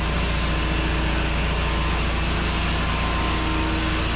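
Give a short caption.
An 8 gpm pressure washer running steadily as its wand rinses vinyl siding: a low, even engine hum under the constant hiss of the water jet hitting the wall.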